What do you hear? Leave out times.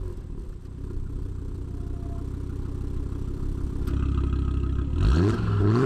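Audi RS3 8P's turbocharged 2.5-litre five-cylinder engine idling through a non-resonated Milltek exhaust with secondary decats, blipped again and again while parked; each rev rises sharply and falls back to idle.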